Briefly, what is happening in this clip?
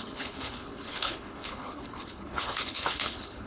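Paper backing of a roll of butyl sealant tape rustling and crinkling as it is pulled off and handled, with a few sharp crackles.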